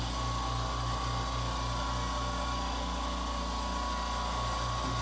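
California Air Tools air compressor running steadily, not that loud: a low hum that pulses about three times a second, with a steady whine above it.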